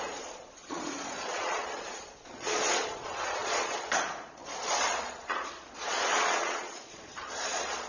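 Putty knives scraping wall putty across a plastered wall in repeated sweeping strokes, about one a second, as the first coat is spread.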